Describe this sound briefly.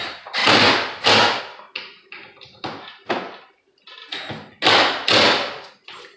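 Knocks on a wooden screen door and its frame as the door is hung back up: a run of sharp knocks.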